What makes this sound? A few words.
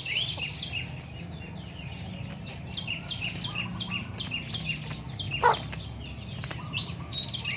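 songbird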